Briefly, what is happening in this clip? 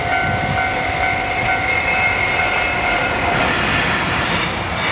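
Train running on an elevated railway.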